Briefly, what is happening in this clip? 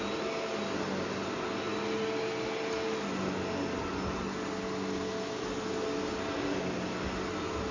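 Shark Rotator Powered Lift-Away upright vacuum cleaner running steadily while pushed over carpet: a constant motor hum with a few steady tones under an even rushing noise.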